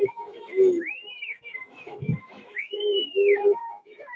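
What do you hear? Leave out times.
Birds calling.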